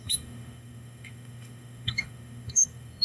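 Marker squeaking on a glass lightboard while writing: short, high squeaks, one for each pen stroke, in a quick cluster near the start, a pair midway and a few more near the end.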